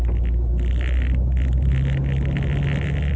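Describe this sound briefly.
The 1989 Jeep Cherokee's 4.0 L inline-six runs with a steady low rumble, heard from inside the cab as it is put in drive and gets under way.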